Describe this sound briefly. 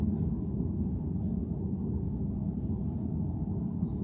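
Steady low room hum.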